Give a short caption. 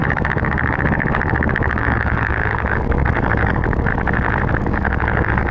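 Gyroplane's piston engine idling with the throttle closed during a gliding descent to land, heard inside the enclosed cockpit over steady airflow noise.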